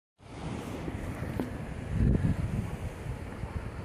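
Surf washing over rocks at very low tide, with wind buffeting the microphone in low rumbling gusts, the strongest about two seconds in. The sound starts about half a second in.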